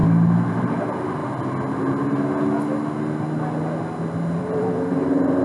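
Street traffic, with a vehicle's engine rising slowly and steadily in pitch as it accelerates over a low steady hum.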